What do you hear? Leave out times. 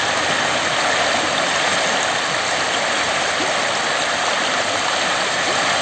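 Shallow river rushing over riffles and stones, a steady rushing of water.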